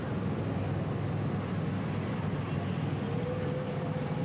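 Steady low rumble and hiss of a moving vehicle carrying the camcorder.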